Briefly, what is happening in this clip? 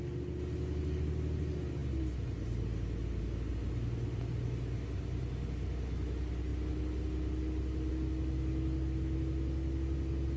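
LiAZ-6213.65 articulated city bus heard from inside the cabin while driving: a steady low rumble with an engine and drivetrain whine that climbs slowly in pitch as the bus gathers speed.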